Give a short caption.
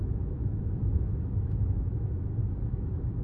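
Steady low rumble of a 2011 VW Tiguan's 140 PS 2.0 TDI diesel and its tyres, heard from inside the cabin while cruising at motorway speed.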